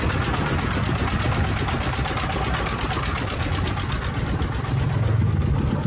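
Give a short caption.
Three-wheeled công nông dump truck's 33-horsepower single-cylinder diesel engine running as the truck drives along, a steady rapid chugging.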